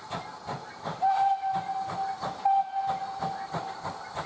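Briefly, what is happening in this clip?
GWR 5600 class 0-6-2 tank engine no. 5619 pulling away under steam.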